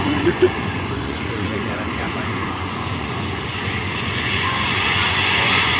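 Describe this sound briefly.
Twin-engine jet airliner passing.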